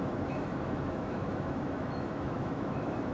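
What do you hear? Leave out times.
Steady road and running noise heard from inside a moving car pacing a freight train led by an EMD SD40-2 diesel locomotive.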